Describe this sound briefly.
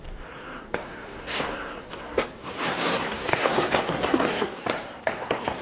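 Two men scuffling on a wooden floor.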